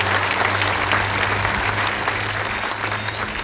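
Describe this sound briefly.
Crowd applauding in response to an announcement.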